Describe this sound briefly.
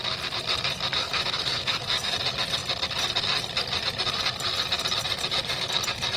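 Wilesco toy steam tractor running under steam: a rapid, even chuffing clatter from its small engine and gearing over a steady hiss.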